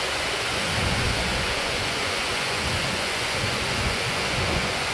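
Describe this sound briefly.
Steady rush of water from Niagara's Horseshoe Falls, an even, dense noise of a huge volume of water plunging into the mist-filled basin.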